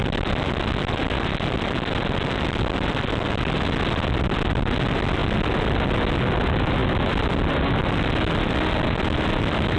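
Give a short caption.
Loud, steady rushing flight noise from a Sky Surfer RC motor glider, picked up by a camera mounted on the model as it flies.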